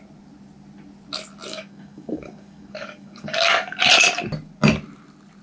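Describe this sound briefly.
Scattered, quiet kitchen cooking sounds.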